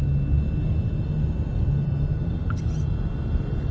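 Wind buffeting the microphone in a low, uneven rumble, with a faint steady high-pitched whine under it and a brief squeak about two-thirds of the way in.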